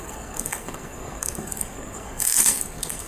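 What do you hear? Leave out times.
Close-miked chewing of a crispy aloo patty, with soft wet mouth sounds and small crackles throughout.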